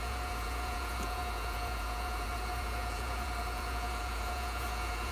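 Steady low hum with an even hiss and a faint constant high tone, unchanging throughout; no speech.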